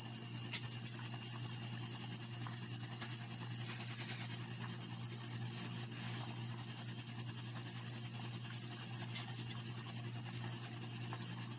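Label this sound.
cricket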